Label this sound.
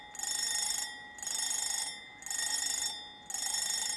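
level crossing bell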